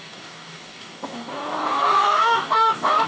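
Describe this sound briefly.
Hens clucking: a quick run of short clucks, a pause.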